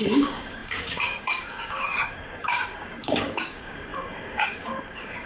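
Steel spoon clinking and scraping against a metal cooking pot as blended rice is spooned from a packet into hot milk, in scattered irregular taps and clicks.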